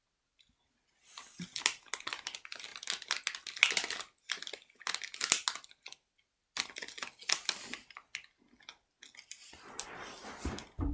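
Crinkling of a clear plastic cookie wrapper, mixed with the crunch of a gingerbread cookie being bitten and chewed, in a dense run of sharp crackles. A softer, lower rustle follows near the end.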